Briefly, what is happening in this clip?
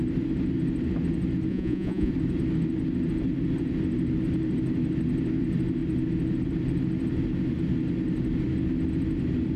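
Cabin noise inside a Boeing 787-8 airliner taxiing on the ground: a steady low drone with a constant hum.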